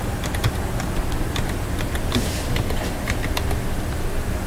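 Typing on a computer keyboard: scattered, irregular keystrokes over a low steady hum.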